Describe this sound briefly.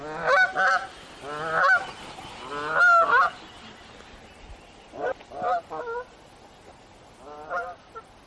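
A flock of geese honking.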